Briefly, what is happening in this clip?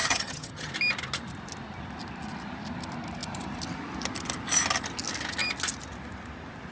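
Coins clinking one by one into a Japanese drink vending machine's coin slot.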